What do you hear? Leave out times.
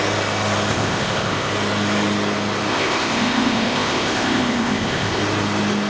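Troy-Bilt Bronco riding lawn tractor's engine starting: a few clicks.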